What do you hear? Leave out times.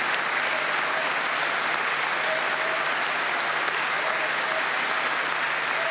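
A large audience applauding steadily, with dense, continuous clapping that neither builds nor fades.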